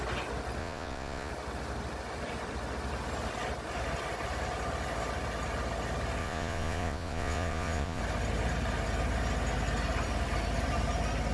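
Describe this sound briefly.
Diesel engine of a Komatsu PC120 excavator working a clamshell grab, with a farm tractor's engine running alongside: a steady, heavy engine rumble.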